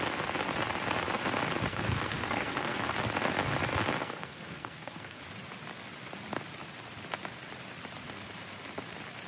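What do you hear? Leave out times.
Heavy rain falling on a tent, a dense steady hiss.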